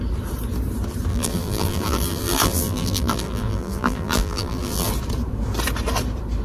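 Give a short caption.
Cardboard and paper packaging of an Apple Watch box being worked open by hand: scraping, rustling and tearing with scattered sharp clicks, over a low steady hum.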